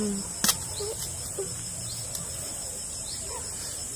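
Garden ambience: a steady high insect drone with a few faint, short bird chirps scattered through it. A brief low hum of a voice and a single sharp click come right at the start.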